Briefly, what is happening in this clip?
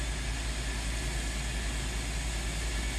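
The J79 turbojet of a CF-104D Starfighter running steadily: several high, even whining tones over a deep rumble, with no change in power.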